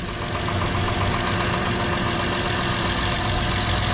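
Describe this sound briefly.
Honda Pilot's 3.5-litre V6 idling steadily with its new side engine mount fitted, running as it should.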